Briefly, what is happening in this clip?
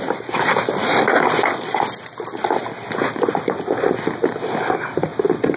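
A dog nosing and pawing at a wooden Dog Fighter treat puzzle: irregular clicks and knocks of the wooden pegs and sliders, with rustling of the paper towel stuffed into it.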